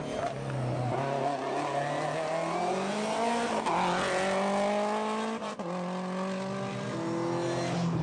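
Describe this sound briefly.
Lancia Delta rally car's engine accelerating hard uphill, revs climbing through the gears.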